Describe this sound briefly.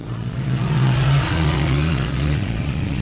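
Small youth racing ATV engines running hard.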